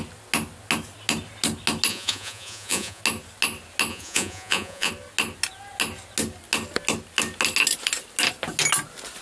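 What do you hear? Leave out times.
Hand hammer forging an iron axe head on a steel block anvil.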